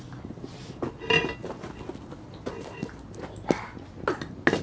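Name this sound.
campfire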